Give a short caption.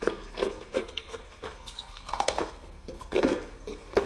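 Hard ice being bitten and chewed right up close to the microphones.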